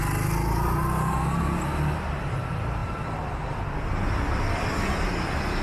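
A motor scooter's small engine passes close by, loud at first and fading away over about two seconds. Behind it is a low, steady hum of street traffic.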